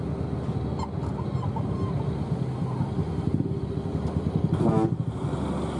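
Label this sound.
truck engine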